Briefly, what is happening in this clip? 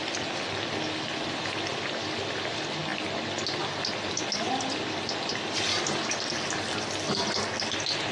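Battered chicken pakoras deep-frying in hot oil.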